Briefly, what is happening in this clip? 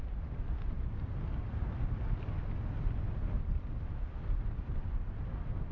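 Steady, loud low rumble of wind buffeting the microphone, mixed with the roar of a large warehouse fire burning.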